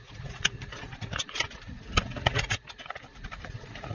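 Small screwdriver undoing the screws of a Sinclair TV80 pocket TV's casing: irregular light clicks and scrapes, with soft knocks from handling the set on the table.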